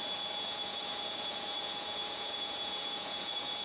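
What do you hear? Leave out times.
Woodworking tenoning machine (tenonneuse) running with its saw and cutter heads spinning: a steady, high-pitched whine over even machine noise.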